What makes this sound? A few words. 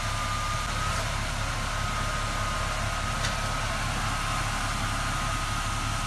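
bus engine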